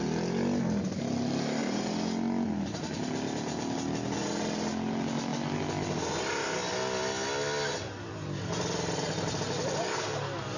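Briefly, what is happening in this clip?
Honda Tiger drag bike's single-cylinder engine, bored up to 300cc, revving hard as it pulls away, its pitch climbing and dropping back several times as it goes up through the gears.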